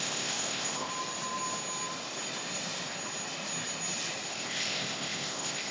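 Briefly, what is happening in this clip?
Narrow-gauge steam train running on the line, the locomotive working and the carriage wheels clicking over the rail joints.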